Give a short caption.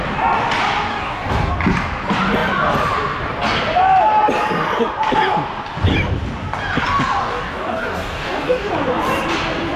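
Ice hockey game in an indoor rink: repeated thuds and slams of the puck and players against the boards, amid shouting voices that carry through the large hall.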